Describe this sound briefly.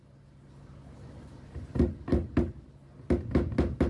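Hammer tapping pins through a strip of carpet into a wooden door frame overhead.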